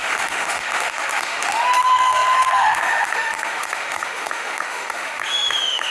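Audience applauding, with loud claps falling in a steady rhythm of about three a second over the general clapping. A couple of drawn-out high cries from the crowd come around the middle and again near the end.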